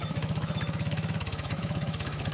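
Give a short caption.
Small single-cylinder engine running against an Arduino rev limiter, which grounds the ignition coil through a relay. The engine sound dips in short, regular breaks as the limiter cuts the spark, holding it near the set limit.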